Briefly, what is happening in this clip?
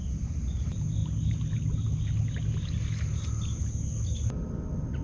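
Steady low rumble of a kayak on open water, with faint high chirping over it.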